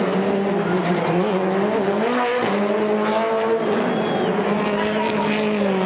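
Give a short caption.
Turbocharged rallycross car engine running hard at high revs.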